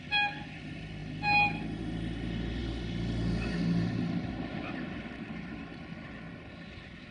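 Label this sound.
locomotive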